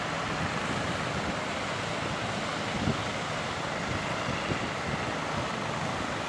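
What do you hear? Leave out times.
Steady rushing of breaking surf.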